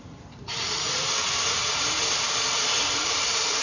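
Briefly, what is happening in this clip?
Arc welding on the brooder's steel frame.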